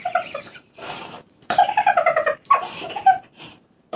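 Women laughing in short bouts, broken by sharp hissing breaths, as from a mouth burning after very spicy momos.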